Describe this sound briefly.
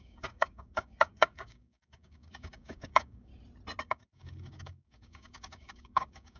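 Chef's knife chopping on a wooden cutting board.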